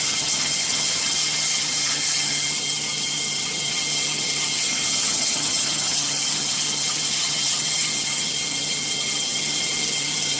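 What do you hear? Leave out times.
Belt grinder running steadily while a wooden knife handle is pressed against and shaped on its abrasive belt, a motor hum under a steady high whine and sanding hiss.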